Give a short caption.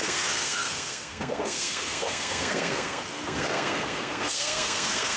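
Plastic-sheet thermoforming machine running with a steady hiss of air and machine noise.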